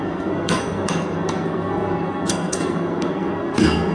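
A spoon stirring chicken in broth in a pan, clinking sharply against the pan's side half a dozen times, the loudest knock near the end.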